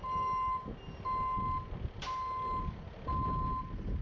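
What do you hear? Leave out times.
Rollback flatbed tow truck reversing.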